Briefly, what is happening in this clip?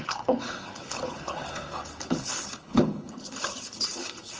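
Small knocks, clinks and rustles of things being handled in a kitchen and living room.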